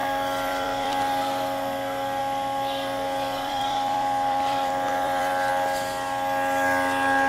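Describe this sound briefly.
Telesin C40 portable fog machine running in fog mode, its small fan giving a quiet, steady whirring hum of several even tones while it pushes out fog.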